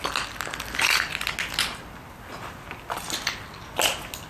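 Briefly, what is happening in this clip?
Footsteps crunching over rubble and grit on a littered floor, coming in irregular clusters of steps.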